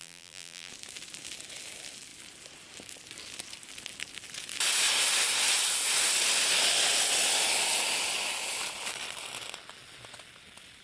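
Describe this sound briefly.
Campfire crackling with scattered small pops.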